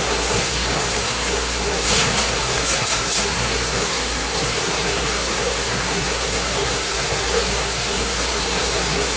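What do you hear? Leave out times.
Steady hiss of a lampworking bench torch's propane flame.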